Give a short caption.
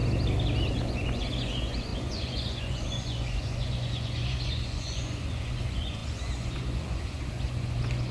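Songbirds chirping and singing outdoors over a low, steady background rumble.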